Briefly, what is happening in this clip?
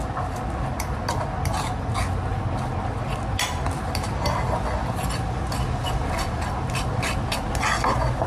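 A metal fork stirring and mashing a stiff banana and oat-flour dough on a plate. Repeated scrapes and clinks sound as the fork hits the plate.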